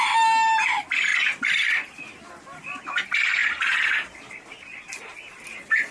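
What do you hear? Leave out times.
Coturnix quail in their cages crowing.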